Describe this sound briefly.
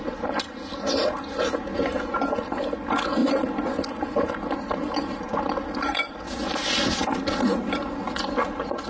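A person eating pork and noodles: chewing and lip-smacking, slurping noodles, and chopsticks scraping and clicking against a large pan.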